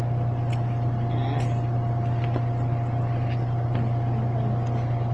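A steady low hum with a faint higher tone, under a few faint, scattered snips and rustles of scissors cutting through denim jeans.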